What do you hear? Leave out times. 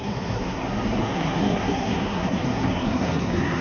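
A Larue truck-mounted snowblower's diesel engine runs steadily under load as it blows snow into a tractor-trailer, with the truck running alongside.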